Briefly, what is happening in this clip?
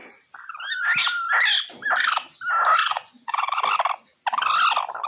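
Bantam hen giving a long series of harsh, raspy protest calls as a hand pushes under her where she sits.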